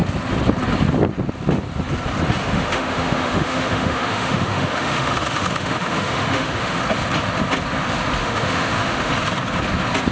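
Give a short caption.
Fendt 724 tractor's six-cylinder diesel engine running steadily under load as it pulls a New Holland BigBaler 890 large square baler, with the baler's machinery working the straw.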